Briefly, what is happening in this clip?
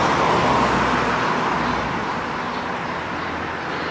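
Road traffic: motor vehicles passing one after another, each rising and fading away.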